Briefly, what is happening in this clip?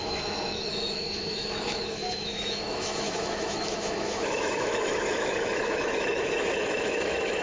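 Radio-controlled scale hydraulic excavator working, with its hydraulic pump and motors running steadily.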